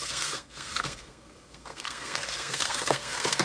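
Plastic parts bag rustling and crinkling as it is handled, in two stretches with a short lull between them.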